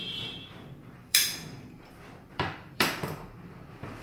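Stainless-steel hand-press citrus squeezer worked over a glass bowl: a short squeak, then three sharp metallic knocks, the first the loudest and ringing, the last two close together.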